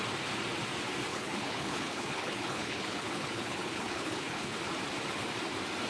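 Heavy rain falling steadily: an even, dense hiss with no let-up.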